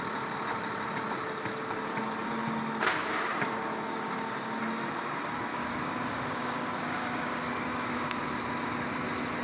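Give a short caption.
Truck-mounted concrete pump running steadily: diesel engine noise with a constant whine, broken by a few sharp knocks at irregular intervals.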